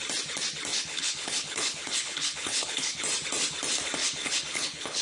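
Small hand piston pump sucking air out of a vacuum storage bag through its valve, worked in quick strokes: a fast, even run of short clicks and puffs, several a second.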